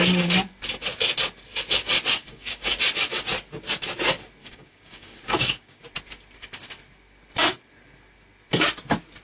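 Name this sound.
knife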